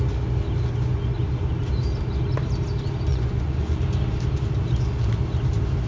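Several horses, a Belgian draft mare and her half-draft foal among them, walking on sand: faint, soft hoof falls over a low steady rumble.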